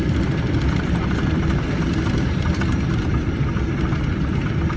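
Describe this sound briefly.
Boeing 777-300 airliner on its landing rollout heard from inside the cabin.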